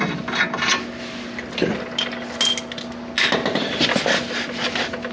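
Metal hand tools and brake caliper hardware clinking and knocking while the caliper is taken loose. The knocks are scattered, with a louder burst of clatter about three seconds in, over a faint steady hum.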